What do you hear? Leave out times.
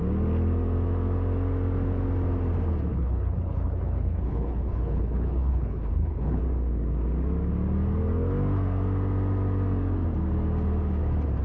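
Polaris RZR Turbo S Velocity's turbocharged twin-cylinder engine heard from the driver's seat, revving up and easing off again several times as it drives on sand, over a steady low drone from the drivetrain.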